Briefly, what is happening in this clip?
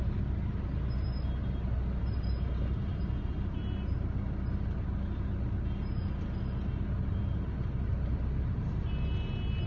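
Busy road traffic: a steady low engine and road rumble.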